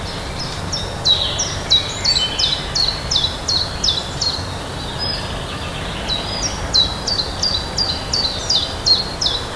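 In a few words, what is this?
songbird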